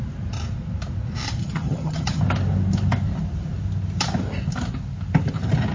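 Irregular light clicks and taps, a dozen or so scattered through, over a steady low hum.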